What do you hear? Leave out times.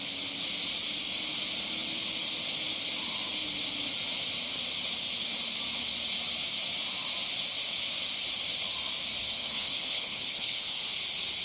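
Chorus of cicadas.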